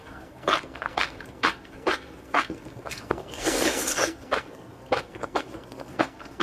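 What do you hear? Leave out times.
Close-miked eating of extra-spicy enoki mushrooms in chili-oil broth: a steady run of short, wet mouth clicks from chewing. Four longer slurps of the mushroom strands come at intervals through it.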